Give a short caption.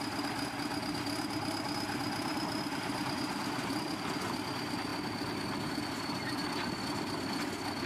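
Crawler bulldozer's diesel engine revving up and running hard.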